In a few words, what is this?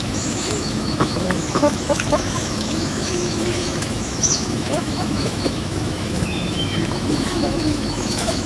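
birds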